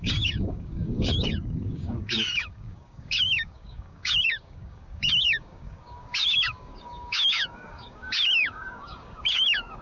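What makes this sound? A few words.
gull chick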